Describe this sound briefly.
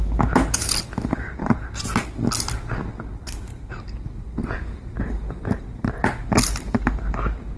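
Siberian husky puppy biting and chewing on the plastic nozzle of a spray bottle: irregular clicks and crunches of teeth on hard plastic.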